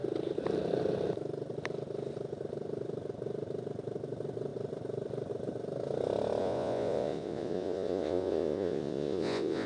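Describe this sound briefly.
Off-road buggy engine running under way, heard from on board, with scattered knocks and rattles from the frame.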